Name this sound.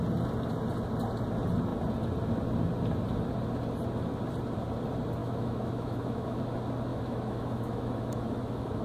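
rain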